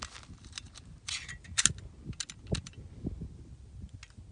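Irregular metallic clicks and clacks of a semi-automatic pistol being picked up off a table and handled, a dozen or so sharp ticks and knocks, with a low wind rumble on the microphone.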